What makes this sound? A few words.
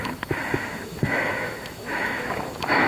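breathing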